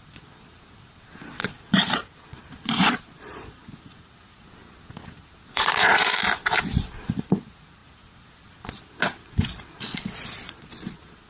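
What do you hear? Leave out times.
Lego Technic plastic parts clicking, rattling and scraping as they are handled and fitted together: an axle and bushing pushed into a frame. The clicks come irregularly.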